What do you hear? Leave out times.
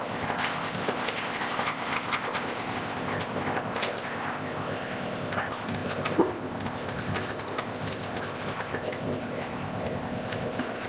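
Diesel engines of two high-reach demolition excavators, a Liebherr 974 and a Hitachi 870, running steadily. Over them comes a continuous crackle and clatter of concrete debris breaking and falling as their tools crunch into the building.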